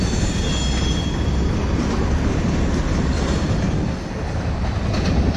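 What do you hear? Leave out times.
Freight train of covered hopper cars rolling past on the tracks below, a steady rumble of wagons and wheels on rail.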